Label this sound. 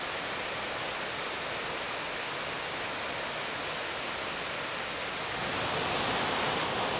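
waterfall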